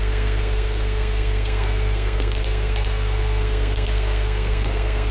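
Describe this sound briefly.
Scattered sharp clicks from operating a computer, a few of them in quick pairs, over a steady low hum.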